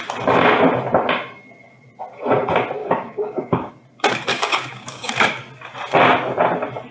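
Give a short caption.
A deck of oracle cards shuffled by hand.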